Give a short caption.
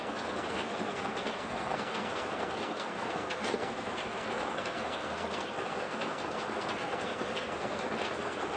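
Steam-powered sawmill machinery running steadily.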